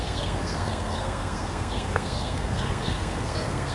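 Small birds chirping faintly in the background, short quick calls several times a second, over a low steady hum that grows stronger near the end.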